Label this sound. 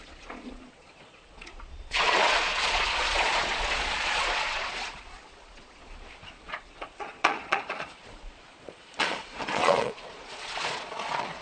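mortar mixing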